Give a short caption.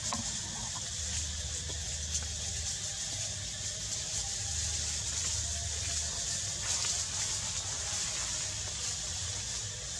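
Steady high-pitched hiss of outdoor background noise.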